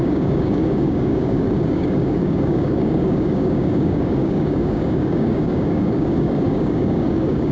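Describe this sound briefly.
Steady cabin noise of an Airbus A320neo (A320-251N, CFM LEAP-1A turbofans) in descent: an even, low rumble of engines and airflow heard from a window seat, unchanging throughout.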